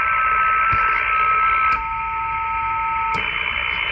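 Yaesu FT-One shortwave transceiver's speaker giving receiver hiss with a few steady whistling FT8 digital-mode tones on the 15-metre band. Several clicks follow as the band buttons are pressed; about two seconds in the hiss drops and different steady tones take over.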